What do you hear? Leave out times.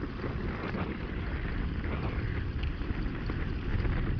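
Wind buffeting a GoPro's microphone during a fast mountain-bike descent, over the rumble of the tyres on tarmac.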